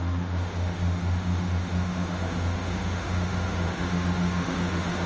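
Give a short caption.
Class 158 diesel multiple unit idling at the platform with a steady low hum.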